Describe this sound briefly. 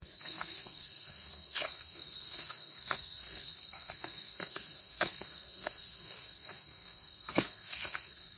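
Insects calling in one steady, unbroken high-pitched tone.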